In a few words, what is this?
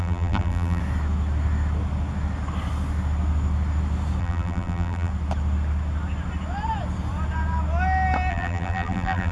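distant voices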